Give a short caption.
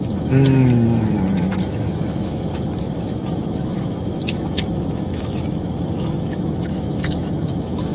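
People chewing and crunching fast-food fries and a cheeseburger.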